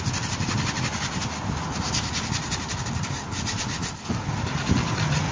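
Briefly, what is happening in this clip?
Wooden cricket bat handle being hand-filed or rasped: continuous scraping strokes.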